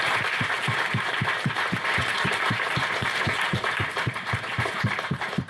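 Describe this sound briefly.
Audience applauding.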